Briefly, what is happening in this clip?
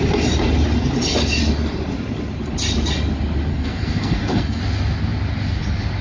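Passenger coaches of a departing train rolling past, their wheels clacking over the rail joints in a fast irregular run of clicks over a low steady rumble.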